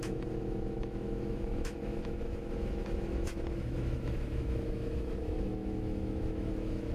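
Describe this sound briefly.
Yamaha MT-10's inline-four engine running steadily while the motorcycle cruises at about 60 km/h, with wind rumble on the bike-mounted microphone.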